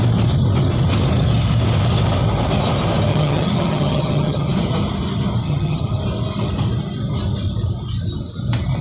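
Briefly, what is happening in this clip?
Steady running noise inside a Manila LRT Line 1 light-rail car in motion between stations, with people talking in the carriage.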